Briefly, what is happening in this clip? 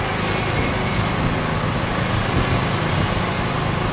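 An engine running steadily at idle.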